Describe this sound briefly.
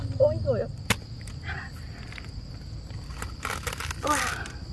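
Insects chirring steadily at a high pitch, with scattered short knocks and crunches as a ripe watermelon is handled, broken open and bitten into.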